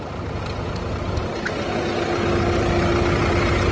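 Diesel engine of a JCB backhoe loader approaching, growing steadily louder, with a steady whine coming in about halfway through.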